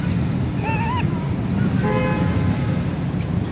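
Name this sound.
ambience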